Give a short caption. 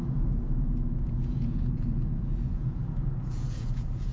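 2022 Kia Cerato's petrol engine and tyre noise heard from inside the cabin as the car pulls away and gathers speed.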